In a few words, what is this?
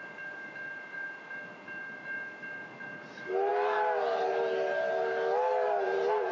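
steam locomotive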